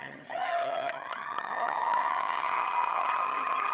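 Audience cheering, with a rising-and-falling whoop, then several long, high-pitched held screams.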